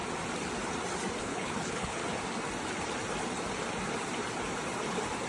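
River water flowing, a steady, even rushing.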